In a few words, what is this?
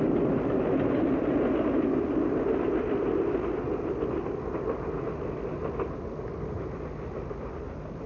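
train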